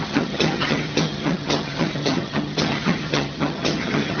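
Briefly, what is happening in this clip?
GWR Modified Hall 4-6-0 steam locomotive No. 6990 hauling coaches, heard from a carriage window: a steady rhythm of exhaust beats over the rumble and clatter of wheels on the track. The beats come faster and run together later on as the train picks up speed.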